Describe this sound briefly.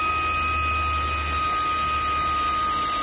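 Pneumatic air ratchet running in two long steady whining runs with hissing exhaust air.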